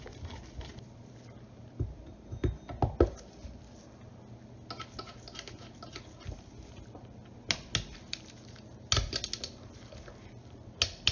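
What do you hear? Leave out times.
Irregular clicks, knocks and clatter of hand tools and engine parts on a workbench: a socket ratchet clicking on bolts and metal and plastic parts of a small two-stroke engine being handled and fitted during reassembly. The knocks come in clusters.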